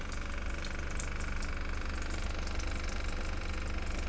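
Kitchen faucet running open into a stainless steel sink, with the RV's 12-volt water pump running steadily underneath as a constant low hum, while air is purged from the water lines. Scattered sharp ticks sound over the water.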